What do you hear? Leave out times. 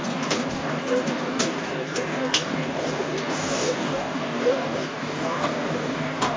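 Typing on a computer keyboard.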